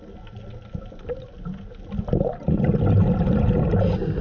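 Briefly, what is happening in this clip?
Scuba diver breathing underwater through a regulator: slow cycles of drawn breaths and rushing exhaled bubbles.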